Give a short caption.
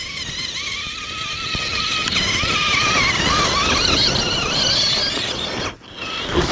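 Electric motor and gear whine of a large-scale RC crawler truck driving through snow, a wavering whine that grows louder and rises in pitch as it comes close.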